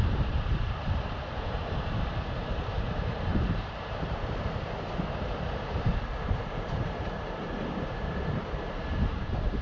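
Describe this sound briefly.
Heavy rotator tow truck's diesel engine running steadily under load as its boom swings a suspended 40 ft shipping container. A vehicle warning beeper sounds in a long run of repeated beeps.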